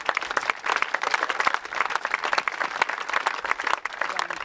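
Crowd applauding, a dense patter of many hands clapping that thins out near the end.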